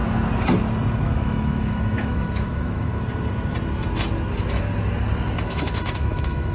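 Arc welding on a truck's exhaust pipe: short, irregular crackles as the arc is struck, thickest near the end, over a steady low mechanical rumble. One sharp click about half a second in.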